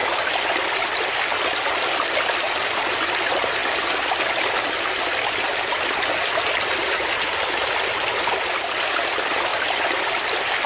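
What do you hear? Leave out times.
Shallow brook running and splashing over rocks in a small cascade, a steady rushing babble with no change.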